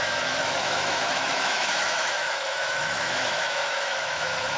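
Engine of an SUV stuck in the brush, running steadily while a tow rope is tensioned for recovery.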